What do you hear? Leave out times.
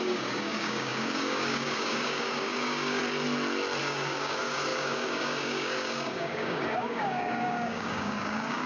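Monster truck engine revving hard and continuously during a freestyle run.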